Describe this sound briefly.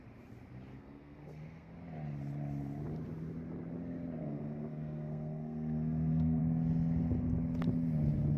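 A motor engine running steadily.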